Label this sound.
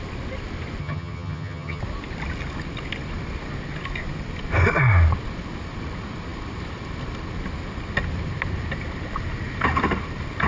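jet ski engine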